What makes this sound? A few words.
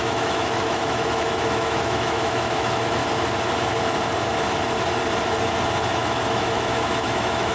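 diesel locomotive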